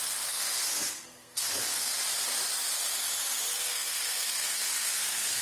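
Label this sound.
paint spray gun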